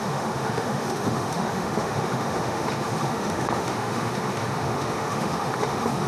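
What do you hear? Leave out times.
Steady rain falling, an even hiss with scattered sharper drop ticks.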